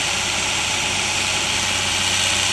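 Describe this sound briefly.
Diesel engine of a tracked excavator running steadily at low speed as the machine creeps down a steep dirt slope, a constant low hum with no sudden knocks or revving.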